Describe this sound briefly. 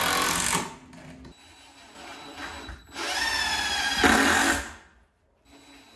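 A cordless power driver drives screws through a wooden stud into the wall framing.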